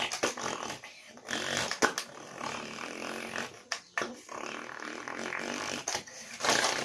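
A child imitating a car engine with his mouth, a buzzing lip-trill 'brrr' in several spurts of a second or two, the loudest near the end.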